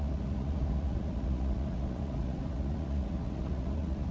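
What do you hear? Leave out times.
Steady low rumble of a car idling in stopped traffic, heard from inside the cabin.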